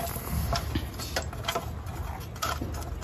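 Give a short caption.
Scattered small clicks, taps and scrapes as an automatic transmission pan held by a stuck gasket is worked loose by hand.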